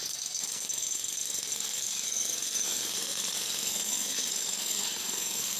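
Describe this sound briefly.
Jackhammer hammering steadily at a construction site.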